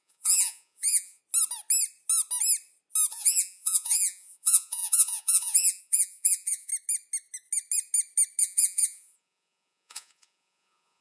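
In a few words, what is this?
squeaky toy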